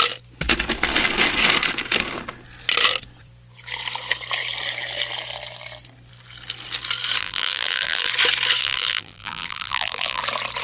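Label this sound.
pouring liquid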